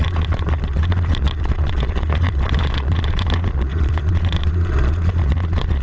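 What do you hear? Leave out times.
Steady low wind rumble on a moving camera, with scattered knocks and rattles from bumps on the dirt trail.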